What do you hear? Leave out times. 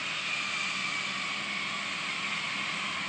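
Heavy mining machinery running with a steady drone and a whine that slowly rises and falls.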